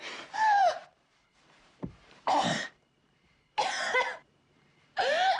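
A person's voice letting out a run of short, harsh gasps and coughs, about one a second, each with a bending pitch: a jolt of breath after an adrenaline shot to the heart revives someone from an overdose. A brief knock comes about one and a half seconds in.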